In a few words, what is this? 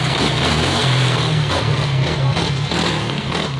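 vehicle engine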